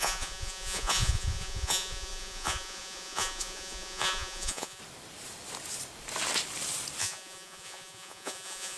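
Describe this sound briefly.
Chopping into a wooden pole by hand.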